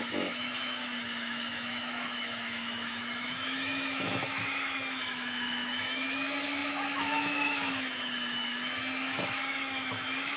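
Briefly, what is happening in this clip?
Electric hand mixer running steadily, its beaters whisking thick cake batter in a stainless steel bowl, the motor pitch wavering slightly as it works through the mix.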